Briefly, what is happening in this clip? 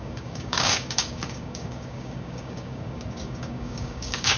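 Knife slitting packing tape on a cardboard shipping box, with the tape tearing.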